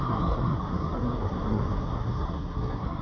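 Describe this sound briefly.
Wind buffeting the microphone over breaking surf, a steady loud rush.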